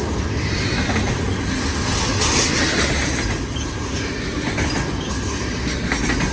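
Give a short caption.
Train cars rolling past at track side: a steady heavy rumble of wheels on rail, with repeated clatter as the wheels cross the rail joints.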